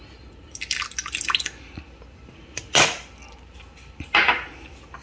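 Calamansi juice poured from a small bowl into a stainless steel mixing bowl, a short spatter of faint ticks about a second in. Then two sharp knocks of a utensil or dish against the steel bowl, the first at about three seconds the loudest, the second weaker at about four seconds.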